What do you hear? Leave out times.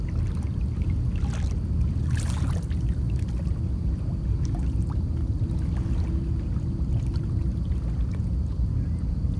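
Small lake waves lapping and trickling against shoreline rocks, with scattered faint splashes, over a steady low rumble of wind on the microphone.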